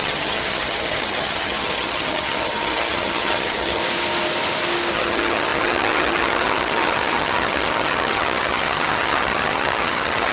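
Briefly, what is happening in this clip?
Steady rush of a mountain stream's water flowing and cascading over rock, with faint held tones over it.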